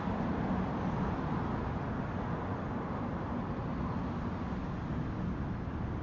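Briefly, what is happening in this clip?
Steady city street traffic noise, an even wash of road sound that eases slightly in level over the stretch.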